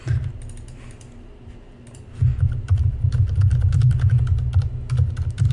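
Typing on a computer keyboard: a few scattered key clicks, then a quick continuous run of keystrokes from about two seconds in.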